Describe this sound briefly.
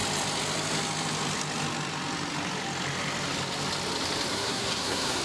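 Vintage tractor engines running as a procession of tractors drives past one after another.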